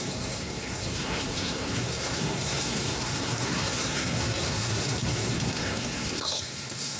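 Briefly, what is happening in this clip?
Metal ladle scraping and knocking against a steel wok as boiled rice with egg and vegetables is stir-fried, with frequent sharp clanks of ladle on pan over a steady sizzle from the hot oil.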